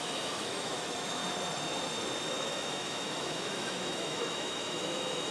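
Radio-controlled 1:8 scale construction models running, heard as a steady high-pitched motor whine over an even haze of background noise.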